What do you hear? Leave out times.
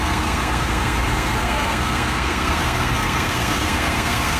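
An engine running steadily at an even speed, a constant low rumble with a faint hum.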